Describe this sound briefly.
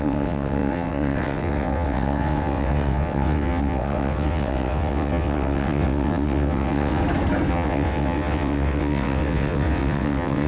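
Machinery of a water-soluble fertilizer production line running steadily: a constant low rumble from motors and processing equipment, with a faint steady whine on top.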